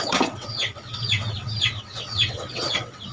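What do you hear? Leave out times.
Young chicks peeping continually in short high chirps.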